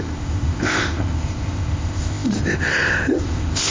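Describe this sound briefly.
A man weeping into a microphone.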